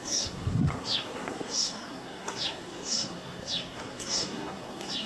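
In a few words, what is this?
kitten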